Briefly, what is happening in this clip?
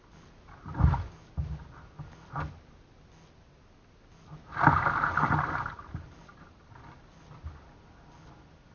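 Plastic kayak being worked through fallen branches.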